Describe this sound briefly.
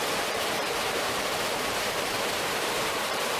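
Small waterfall pouring onto rock and into a pool, giving a steady rush of falling water.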